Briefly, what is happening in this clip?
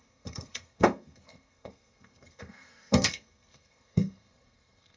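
Metal hand tools knocking and clinking against the enamel bathtub and the steel drain grate as a screwdriver is set into the drain's fixing bolt: about six separate knocks.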